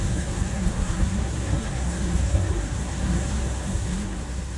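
Evinrude 90 two-stroke outboard motor running steadily at speed, a constant drone, with wind and rushing wake water over it.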